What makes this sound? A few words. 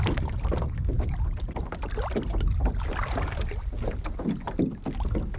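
lapping water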